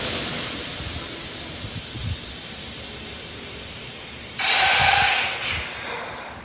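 Compressed air hissing out of a stationary Kintetsu electric train's pneumatic system, typical of brakes or other air equipment venting. A sudden burst just after the start fades over a couple of seconds, then a louder burst with a faint whistle comes about four and a half seconds in, followed by a short smaller puff.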